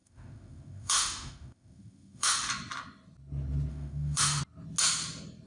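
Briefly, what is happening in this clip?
Small steel screws set down upright one at a time on a steel workbench top.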